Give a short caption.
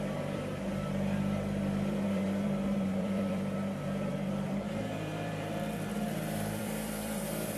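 Kubota BX compact tractor's small three-cylinder diesel engine running steadily while driving with a loaded front-end bucket.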